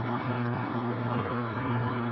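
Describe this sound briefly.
Metal lathe running steadily, its motor and spindle giving a constant low hum with a fainter higher tone above it.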